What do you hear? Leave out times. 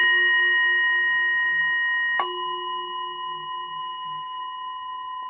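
A brass singing bowl played with a wooden striker.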